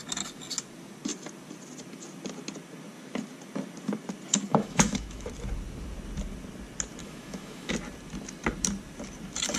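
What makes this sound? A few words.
hand tools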